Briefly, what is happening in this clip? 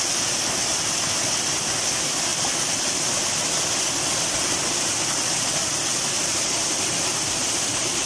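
Small waterfall splashing over rocks into a pool.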